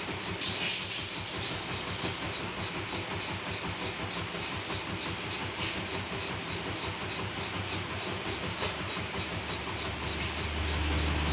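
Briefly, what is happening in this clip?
Steady hiss of heavy rain.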